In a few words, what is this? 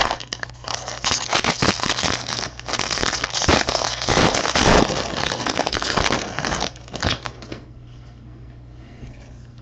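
foil wrapper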